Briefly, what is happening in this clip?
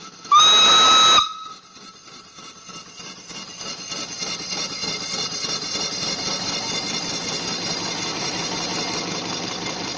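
Small single-cylinder vertical steam engine running steadily.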